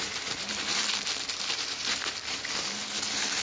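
Plastic packaging crinkling and rustling with sharp crackles as a parcel wrapped in a plastic bag and clear plastic wrap is handled and opened by hand.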